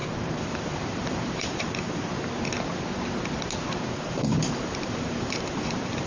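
Needle-nose pliers and a plastic junction box giving a few sharp clicks and taps as a nut on a fan adapter plug is worked loose, the loudest about two-thirds of the way through, over a steady faint hiss.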